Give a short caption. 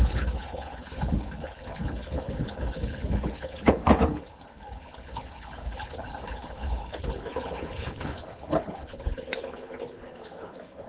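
Dirty water from a grease-clogged kitchen sink drain pouring and splashing into a bucket under the sink, with knocks and clunks of pipes and bucket being handled.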